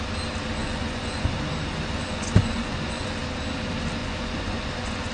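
Steady hiss and low hum of a desk microphone's background noise while a computer is being used, with two sharp computer mouse clicks, about one and a half and two and a half seconds in.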